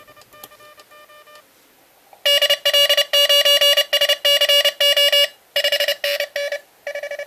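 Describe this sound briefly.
Morse code (CW) tones keyed on and off through the QCX+ transceiver's small speaker, as strings of dits and dahs.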